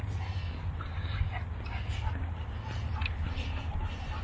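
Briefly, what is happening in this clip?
A dog whining and yipping now and then, over a steady low rumble of wind on the microphone.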